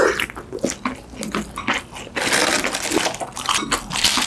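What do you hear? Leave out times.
Close-miked eating sounds: a person chewing a mouthful of rice, Spam and pork kimchi stew, with crisp crunching and wet mouth clicks coming thick and fast.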